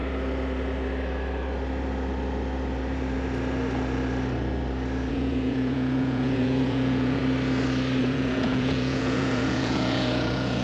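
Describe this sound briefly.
Neuson 6003 excavator's diesel engine running steadily.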